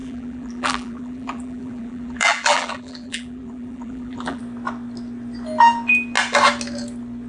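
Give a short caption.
Irregular clinks, taps and short scrapes of a utensil and sauce against a disposable aluminium foil tray while meat sauce is spread over lasagna sheets, with a steady low hum underneath.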